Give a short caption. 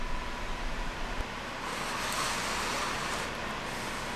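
Microphone handling noise from a handheld camera being moved about.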